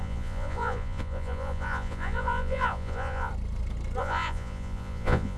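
A car engine idling with a steady low rumble under several raised voices talking. One sharp bang, like a car door slamming, comes about five seconds in.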